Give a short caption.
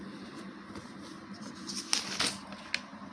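Soft rustling and small clicks of paper pages being handled.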